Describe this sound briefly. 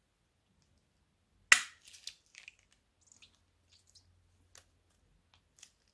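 Plastic piping bag.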